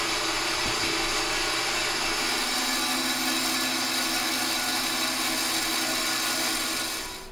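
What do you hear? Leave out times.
Band saw running as it cuts through a block of foam seat padding, a steady whirring noise.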